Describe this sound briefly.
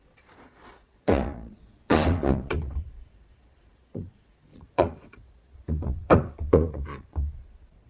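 Irregular knocks and clunks of PVC pipe and plastic fittings being handled and pushed together at an IBC tote's outlet valve, with short clattering runs between quiet gaps.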